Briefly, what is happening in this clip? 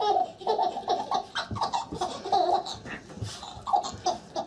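Baby laughing hard in high-pitched runs of giggles, over and over.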